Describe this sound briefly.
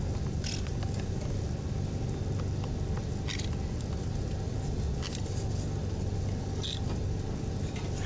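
Steady low hum of a small electric fan, with scattered short, high ticks and scratches from pineapple green-cheeked conure chicks moving about in wood shavings inside a plastic tub.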